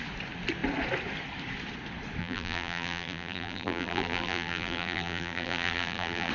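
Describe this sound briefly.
Shallow pond water splashing and sloshing steadily, with a few brief knocks, as people wade through a nearly drained fish pond and scoop tilapia out with a plastic crate.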